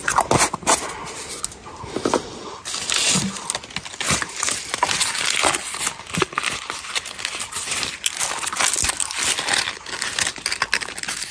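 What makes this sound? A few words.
knife chopping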